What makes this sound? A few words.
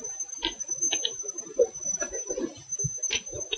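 chalk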